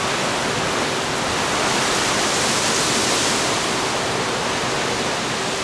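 Gale-force wind of Storm Ophelia rushing through a garden hedge and trees, leaves rustling. It swells into a stronger gust about two and a half seconds in, then eases.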